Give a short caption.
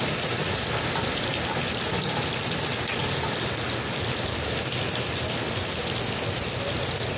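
Stream of rainwater gushing from a spout and splashing onto wet pavement, over steady rain.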